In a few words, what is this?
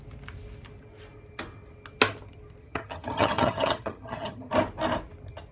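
metal tools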